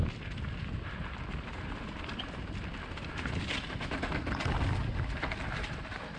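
Wind buffeting the microphone of a mountain bike rider on a dirt trail, over tyre noise and irregular rattling clicks from the bike. The rumble swells just after the start and again about four to five seconds in.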